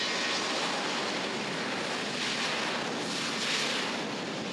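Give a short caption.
Boeing 737 jet airliners taking off.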